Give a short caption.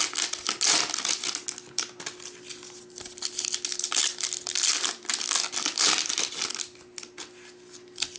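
Foil trading-card pack wrappers of 2022 Upper Deck Skybox Champions hockey crinkling and tearing open by hand.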